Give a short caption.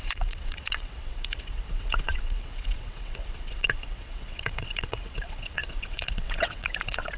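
Water sloshing and gurgling around a camera held under the water, with a steady low rumble and many scattered sharp clicks and crackles.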